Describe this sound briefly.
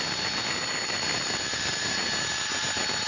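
A loud, steady mechanical drone with several high, held whining tones through it, unchanging throughout.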